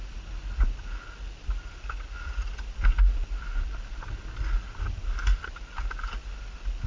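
Uneven low rumble and thuds of movement and wind on the camera microphone as a climber scrambles over loose rock, with a few sharp clicks against stone.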